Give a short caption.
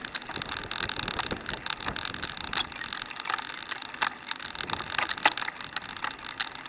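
Handcycle rolling along a rough asphalt road: a steady rattle of chain and frame with many small clicks over the hiss of the tyres.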